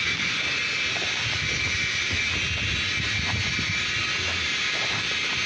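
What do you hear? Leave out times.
A steady, high, hissing chirr from an evening insect chorus.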